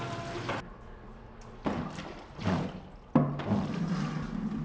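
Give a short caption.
Paper pulp and water pouring from buckets onto a large papermaking mould and draining through its screen into a vat.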